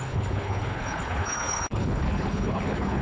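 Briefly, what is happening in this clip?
Diesel-electric road-switcher locomotive approaching slowly.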